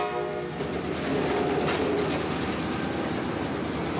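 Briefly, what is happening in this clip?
A freight train of tank cars rolls by with steady wheel clatter on the rails.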